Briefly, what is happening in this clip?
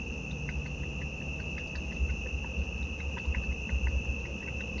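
Crickets trilling steadily in one unbroken high note, over a low rumble.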